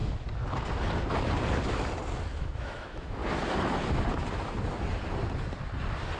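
Wind buffeting the microphone of a skier's point-of-view camera during a fast descent, a heavy steady rumble. Over it, skis hiss and scrape across firm snow, swelling with each turn about once a second.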